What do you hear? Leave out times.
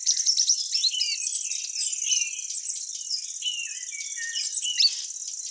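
Outdoor nature ambience.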